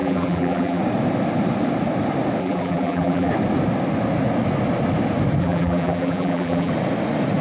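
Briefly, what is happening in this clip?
Whitewater rapids of the Yellowstone River rushing over rocks: a steady, unbroken rush of fast water.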